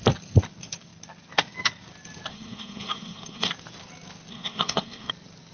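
Pork chops grilling over a charcoal fire: irregular sharp pops and crackles over a faint steady sizzling hiss. The loudest pop comes about a third of half a second in.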